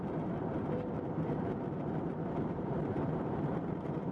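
Steady jet airliner cabin noise heard from a window seat: the even rush of engines and airflow during the descent toward landing.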